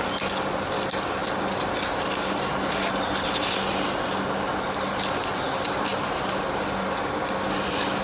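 Small cardboard accordion-fold book handled and folded shut: faint rustling of the card panels with a few light clicks and taps, the sharpest about a second in.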